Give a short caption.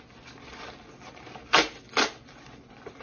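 A plastic mailing package being crinkled and torn open by hand: a continuous rustle with sharp snaps now and then.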